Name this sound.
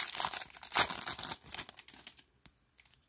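card pack wrapper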